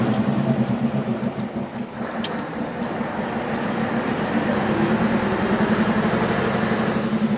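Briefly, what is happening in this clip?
Scania R144L 460's V8 diesel engine pulling steadily on the road, heard from inside the cab as a constant low drone. The note eases off briefly a few times.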